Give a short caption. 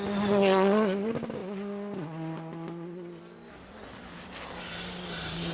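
Rally cars at speed on a special stage.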